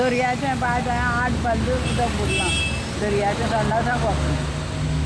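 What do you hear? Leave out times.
Voices of people talking in the street, over a steady low rumble of road traffic.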